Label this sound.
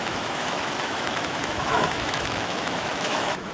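floodwater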